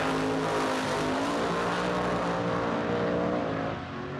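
Two pro street muscle cars launching down a drag strip side by side, their engines at full throttle, the pitch climbing and dropping back at each gear change. The sound falls off about four seconds in as the cars pull away.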